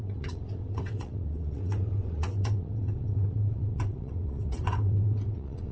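A kitten batting at a plastic circular ball-track cat toy: a string of irregular light clicks and rattles as the ball knocks around the track, the loudest about four and a half seconds in.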